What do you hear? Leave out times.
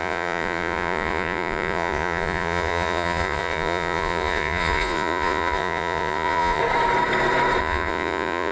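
Locost race car's engine at race pace, heard from the car's open cockpit. The engine note climbs and falls repeatedly through gear changes and corners.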